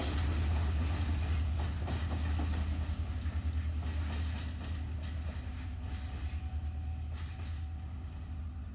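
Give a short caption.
Passenger train passing close by: a deep rumble with its coach wheels clicking over the rail joints.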